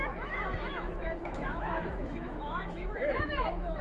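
Several voices calling out and talking over one another during a soccer match, with a sharp knock right at the start.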